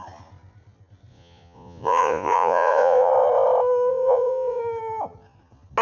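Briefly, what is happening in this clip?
Dogs howling.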